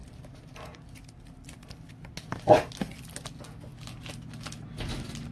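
Hard plastic card holders clicking and sliding on a table as cards are handled and set down. About halfway through there is one short, loud sound.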